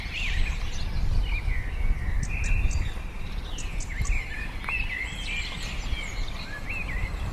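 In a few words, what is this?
bird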